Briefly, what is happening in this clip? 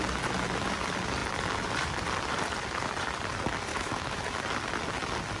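Heavy rain falling steadily, a dense, even patter of drops.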